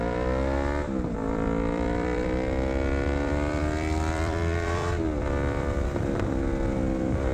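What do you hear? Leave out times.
Yamaha R3's parallel-twin engine accelerating hard through the gears. The pitch climbs steeply and falls back at each upshift, about four shifts, with the later gears pulling longer and slower. A steady low wind rumble on the microphone runs underneath as speed builds.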